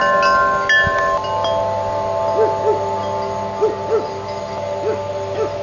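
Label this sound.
wind chime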